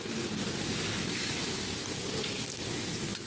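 Church congregation exchanging the sign of peace: many voices greeting one another at once, blending into a steady murmur, with a couple of sharp knocks near the end.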